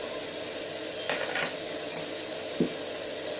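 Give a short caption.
Green chilies and sliced meat sizzling steadily in a hot wok, with a thin steady hum underneath.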